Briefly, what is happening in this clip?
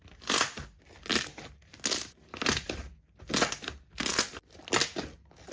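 Slime being pressed and squeezed by hand, crackling and crunching with each press in a quick steady rhythm.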